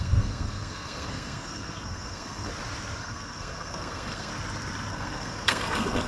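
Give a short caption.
Kayak on the water with steady wind and water noise.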